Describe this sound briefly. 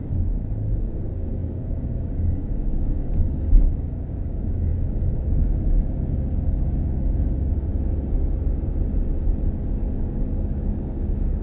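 Road and engine noise inside a moving vehicle's cabin: a steady low rumble.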